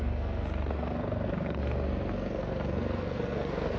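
Formation of four helicopters passing overhead, their rotors making a steady rhythmic beat that grows slowly louder toward the end.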